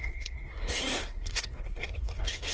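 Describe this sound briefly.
Close-miked eating of noodles with chopsticks: chewing with many short, sharp mouth sounds scattered irregularly, over a steady low hum.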